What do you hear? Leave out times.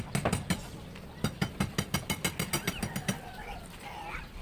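Hammer blows on wooden column formwork, nailing the form boards.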